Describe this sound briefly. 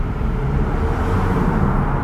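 Low steady rumble of a Honda Jazz driving slowly, heard from inside the car.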